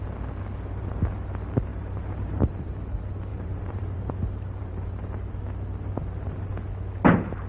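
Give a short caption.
Steady hum and hiss of an old film soundtrack, dotted with sharp clicks of crackle.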